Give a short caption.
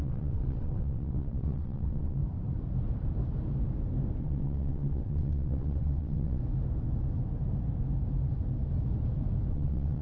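Velomobile riding along a road: a steady low rumble of tyre and road noise, with wind on the microphone.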